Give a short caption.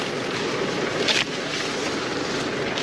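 Sweet corn being picked by hand: corn leaves and husks rustling, with a few sharp snaps as ears are broken off the stalks, over a steady rushing noise.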